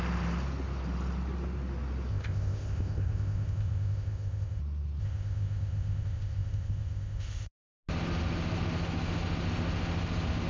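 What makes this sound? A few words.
tractor engine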